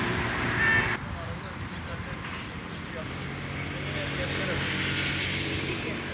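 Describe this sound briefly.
Road traffic passing close by, swelling and fading.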